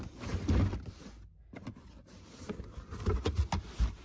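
Cardboard shoebox being opened and handled: the lid scraping and rubbing on the box, with several sharp knocks, the loudest about half a second in.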